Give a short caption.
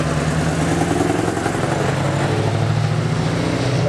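Scania V8 diesel truck engines running as the trucks drive by, a steady low engine note that steps up and down in pitch several times.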